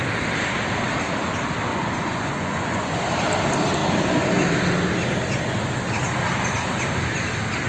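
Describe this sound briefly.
Outdoor background noise.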